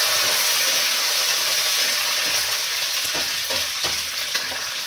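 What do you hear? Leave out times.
Curry leaves dropped into hot tempering oil in a kadai, sizzling loudly at once, the sizzle slowly dying down as the leaves fry.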